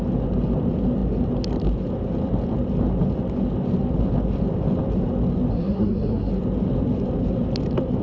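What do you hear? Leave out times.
Wind rushing over the microphone of a camera on a racing bicycle at speed, with steady rolling and drivetrain noise underneath.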